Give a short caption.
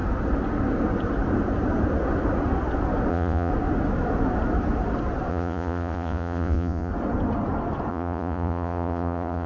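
Jet aircraft passing overhead at a distance.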